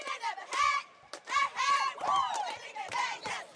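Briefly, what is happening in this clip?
A cheerleading squad of girls shouting a chant together in high voices, with hand claps.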